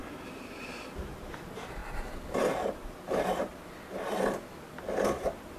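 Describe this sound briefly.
Steel dividers scratching across the face of a sawn bowl blank as circles are scribed onto it.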